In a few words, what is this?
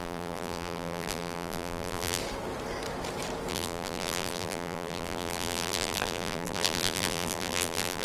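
plastic bag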